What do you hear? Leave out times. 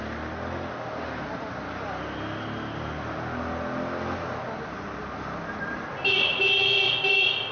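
Motorcycle engine running with traffic noise while riding through a road tunnel.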